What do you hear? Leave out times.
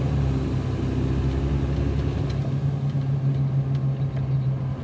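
Caterpillar C13 diesel engine of an MCI D4500CL coach heard from inside the bus, pulling steadily under load.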